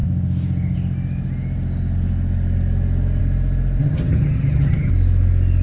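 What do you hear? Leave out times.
Outdoor street ambience.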